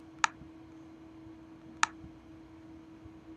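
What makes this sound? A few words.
computer mouse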